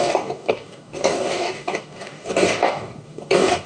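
A chef's knife slicing through an onion on a cutting board. Each stroke is a crisp crunch through the layers, ending in a light tap of the blade on the board. There are about six slices at a slow, even pace.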